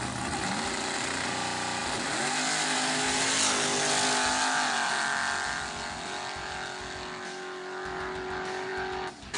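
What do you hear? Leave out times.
Chevrolet S10 drag-racing pickup's engine running hard at high revs during burnouts.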